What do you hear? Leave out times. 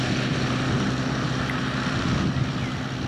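Light propeller aircraft on a grass airfield, de Havilland Chipmunk trainers and a vintage biplane, their piston engines running in a steady drone.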